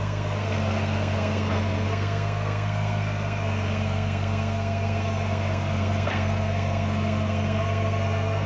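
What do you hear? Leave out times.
Sumitomo S160 crawler excavator's diesel engine running under load, with a steady higher whine over the engine note.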